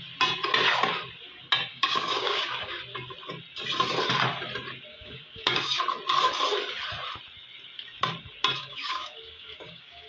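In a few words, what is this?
spoon stirring pot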